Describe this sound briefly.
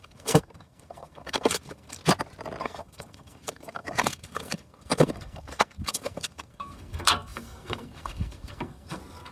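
Irregular metallic clinks, taps and rattles of steel brackets, hardware and hand tools being handled, with a few sharper knocks.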